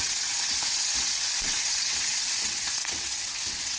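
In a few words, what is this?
frying food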